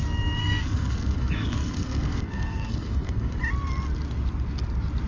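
Stray cats meowing for food: a meow held almost a second at the start, then two shorter meows, over a steady low rumble.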